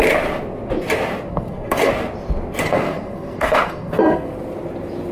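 A spoon stirring a dry filling of ground hazelnuts and sugar in a plastic bowl, scraping in strokes about once a second, with a sharper knock about four seconds in.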